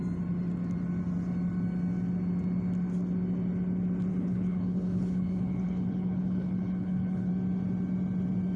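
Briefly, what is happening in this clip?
Preserved bus's diesel engine pulling under load, heard from inside the saloon.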